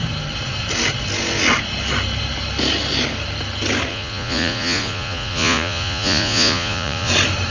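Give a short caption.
Wood lathe turning a wooden blank into spinning tops, with a steady low hum under it. A hand chisel cuts the spinning wood in repeated, uneven scraping strokes as shavings peel off.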